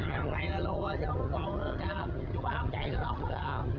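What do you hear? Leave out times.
Fishing boat's diesel engine running with a steady low hum, with several voices talking over it.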